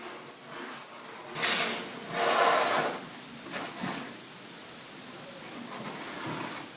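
A cardboard box and a plastic gallon milk jug being handled and shifted on a countertop: two short, loud scraping noises about one and a half and two and a half seconds in, a smaller one a second later, then quiet handling.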